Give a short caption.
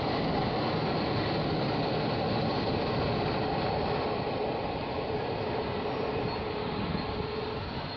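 Twin WDG-3A ALCO diesel locomotives pulling a passenger train away under load, their engines running together with the rumble of the coaches rolling over the rails. The sound stays loud and steady.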